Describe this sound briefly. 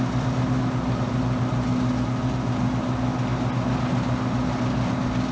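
John Deere 1188 combine harvester running steadily under load while cutting and threshing wheat: a continuous engine and threshing-drum drone with a strong low hum.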